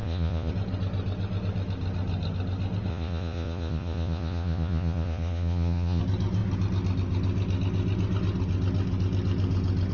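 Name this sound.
truck engine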